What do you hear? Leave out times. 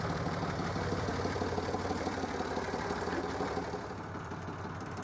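IHC 633 tractor's four-cylinder diesel engine running steadily.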